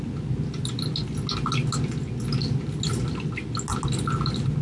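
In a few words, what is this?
stylus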